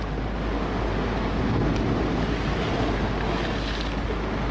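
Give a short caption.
Heavy rain and wind on the microphone: a steady rushing noise with small gusts.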